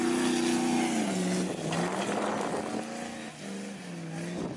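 An off-road competition 4x4's engine revving hard under load. Its pitch drops about a second in, then holds and shifts up and down in steps, with a rush of noise from the car partway through.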